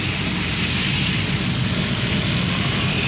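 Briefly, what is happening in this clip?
Steady rain and road noise inside a car driving in the rain.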